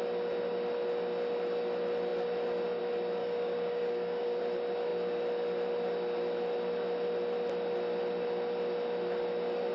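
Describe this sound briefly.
Battery charger on its engine-start setting giving a loud, steady electrical hum as it drives electrolysis in a jar of water.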